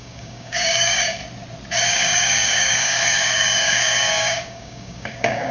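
Hot flat iron clamped on a lock of hair, hissing with steam: a short hiss, then a longer one of about two and a half seconds, each starting and stopping abruptly. A single sharp click about five and a half seconds in.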